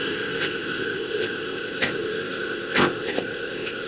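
Handling noise from the boiler's circuit board being repositioned: a light knock about two seconds in and a sharper click about three seconds in, over a steady background hum.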